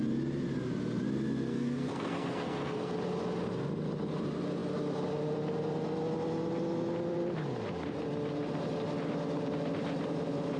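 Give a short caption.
Motorcycle engine heard from the rider's seat, under way on the road.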